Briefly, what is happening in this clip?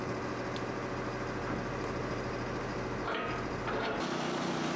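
Small gasoline engine of a bandsaw sawmill running steadily, not cutting.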